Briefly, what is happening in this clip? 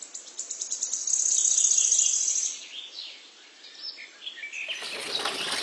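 Small songbirds chirping and trilling in quick falling phrases.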